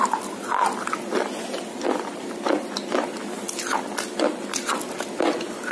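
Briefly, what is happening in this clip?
A white slate pencil coated in red clay paste being bitten and chewed, with many short, irregular crunches and snaps.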